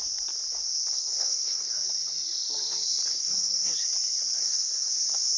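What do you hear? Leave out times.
Insect chorus in trees: a loud, steady, high-pitched shrilling that does not let up.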